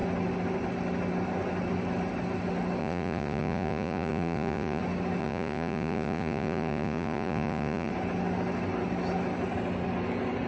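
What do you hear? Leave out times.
A 1943 American Pacemaker 20x48 engine lathe, driven by a three-phase electric motor, running steadily while turning a metal shaft. The sound is a constant hum of motor and headstock gearing, with several steady tones over a machine hiss.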